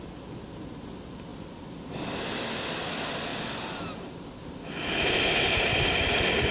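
A person breathing slowly and audibly close to a body-worn microphone: one breath about two seconds in, then a longer, louder breath from about five seconds in.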